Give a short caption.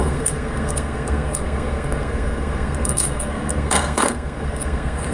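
Light clicks and taps of scissors, packing tape and paper being handled on a wooden table.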